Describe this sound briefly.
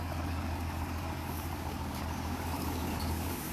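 Nissan Patrol Y60 engine running steadily through its stainless-steel exhaust.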